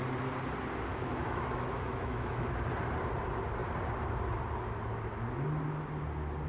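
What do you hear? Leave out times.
Volkswagen Golf R (Mk7) engine and exhaust echoing along a road tunnel as the car drives away into the distance, a dense, steady rumble.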